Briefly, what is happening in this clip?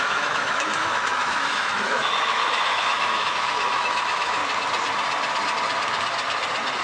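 HO-scale model freight train rolling past on the layout track: a steady rolling hum of the cars' wheels with light clicking over the rail joints.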